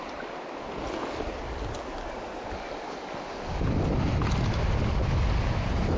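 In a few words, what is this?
wind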